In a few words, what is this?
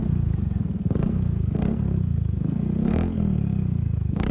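scooter exhaust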